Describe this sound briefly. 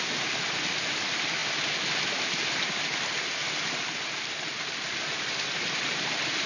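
Small waterfall pouring down a layered rock face: a steady rush of splashing water.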